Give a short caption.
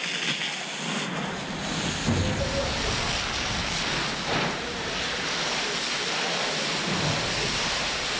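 Fire hose water stream being played onto burning material: a loud, steady hiss and splatter of water and steam, with bouts of low rumble.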